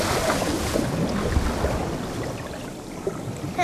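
Scuba divers dropping into the sea from a boat: a splash at the start, then a dense rush of bubbles and churning water that slowly eases.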